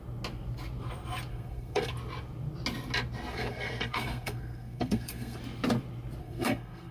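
Plastic toy pan, spatula and play food knocking and scraping against a wooden play kitchen: a string of light knocks and scrapes, the sharpest knock about six and a half seconds in, over a steady low hum.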